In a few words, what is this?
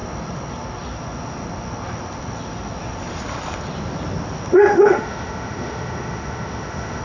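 dog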